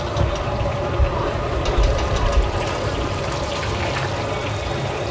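Stir-frying in a large metal wok: a steady sizzle, with metal spatulas clinking and scraping against the wok from time to time.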